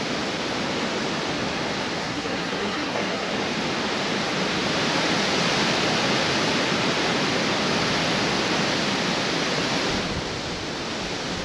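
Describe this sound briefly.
Wind blowing in gusts.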